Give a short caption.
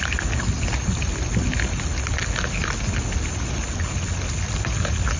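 Raccoon dogs crunching dry kibble: irregular, sharp little crunches and clicks, over a low steady rumble.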